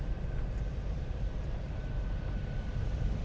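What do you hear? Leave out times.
Scania truck heard from inside the cab while driving: a steady low engine rumble with tyre noise from the wet road.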